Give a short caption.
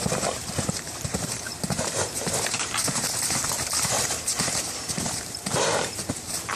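Hoofbeats of a horse cantering loose on a sand surface, an uneven run of soft strikes.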